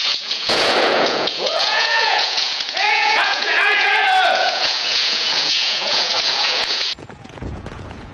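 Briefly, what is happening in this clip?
Battle-scene soundtrack.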